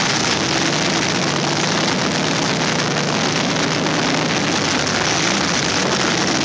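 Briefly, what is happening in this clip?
The Packard Bentley's 42-litre Packard aircraft engine running steadily and loud through its short open stub exhausts, which spit flames as unburnt fuel ignites.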